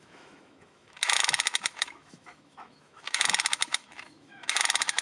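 Toy pistol noise-maker rattling off three short bursts of rapid clicking, each about half a second long.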